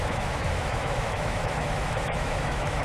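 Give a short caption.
Cabin noise of a Boeing 747-400 at cruise altitude: a steady, even rush of airflow with a low engine drone beneath it.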